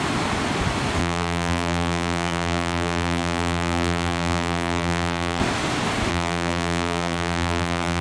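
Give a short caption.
River rapids rushing steadily around a breaking standing wave.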